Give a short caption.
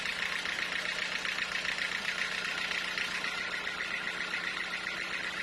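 Band sawmill's drive running steadily, idling without cutting while a teak log is set on the carriage.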